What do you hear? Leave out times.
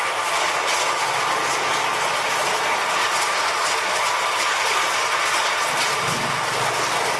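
A coconut husk chipping machine, driven by a 5 hp single-phase electric motor, is running steadily and chopping coconut husks into small chips. It makes a loud, even mechanical rattle of cutting and of chips pouring out of the chute.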